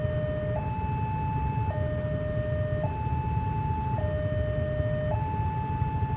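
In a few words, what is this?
ambulance siren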